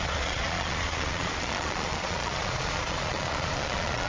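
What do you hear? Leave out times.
A line of semi-truck tractors passing one after another on a wet road: diesel engines running low and tyres hissing on the wet asphalt.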